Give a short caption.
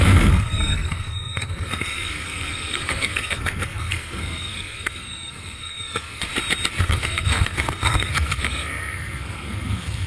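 Freefall wind rushing over a skydiver's camera microphone: a loud, steady buffeting rush.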